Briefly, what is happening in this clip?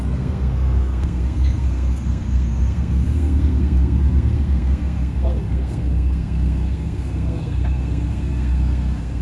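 Car engines running at low revs in slow street traffic: a loud, deep, steady rumble that rises and falls a little now and then.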